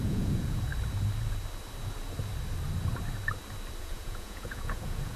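Sea water sloshing against a camera at the surface as a spearfisherman swims, a steady low rumble with a few faint ticks.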